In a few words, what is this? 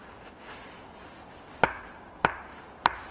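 wooden stake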